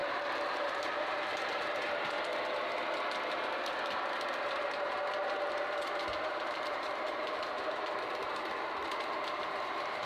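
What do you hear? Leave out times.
Three-rail O-gauge model trains running on the track: a steady whir of locomotive motors and gearing, its pitch drifting slowly, with many fine wheel clicks over the rails.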